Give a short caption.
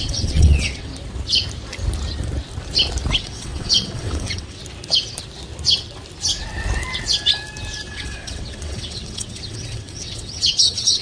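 A flock of Eurasian tree sparrows feeding: many short, scattered chirps throughout.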